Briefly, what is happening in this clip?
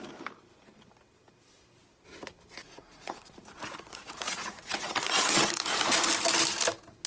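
A cardboard LEGO set box being opened by hand and the plastic bags of bricks inside crinkling and rustling as they are taken out, in irregular bursts.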